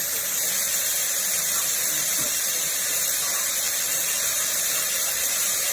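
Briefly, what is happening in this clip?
Diced pork frying in oil in a steel wok, with a steady, even sizzling hiss.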